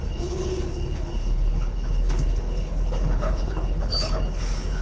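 Heavy truck's diesel engine running, a steady low rumble, with a short high metallic squeal about four seconds in.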